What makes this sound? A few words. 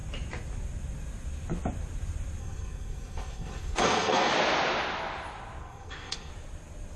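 pistol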